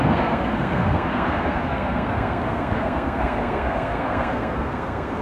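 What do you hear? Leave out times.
Jet engines of an Air Canada Boeing 737 MAX 8 on final approach, gear down: a steady, even roar that slowly fades as the aircraft passes and moves away.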